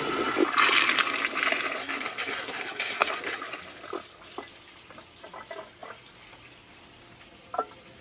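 American Standard Glenwall toilet flushing a bowl of dirty water and debris: a loud rush of water that dies down after about four seconds into a quieter refill trickle with a few gurgles.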